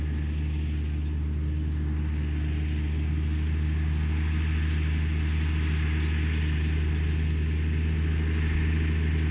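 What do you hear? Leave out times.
New Holland 6050 tractor's diesel engine running steadily under load while pulling a Kverneland four-furrow plough through the soil.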